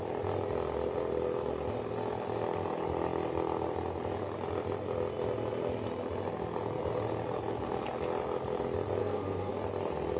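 Several cheap knock-off Hexbug Nano vibrating bug toys buzzing steadily as they skitter about.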